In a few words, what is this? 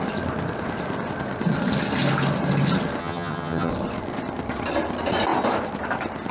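water tap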